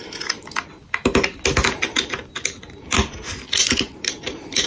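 A small screwdriver and pick working at a metal crimp ring on 3/4-inch PEX pipe, prying and twisting it: a string of irregular sharp metal clicks and taps.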